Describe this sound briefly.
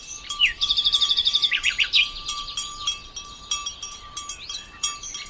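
Alpine pasture ambience.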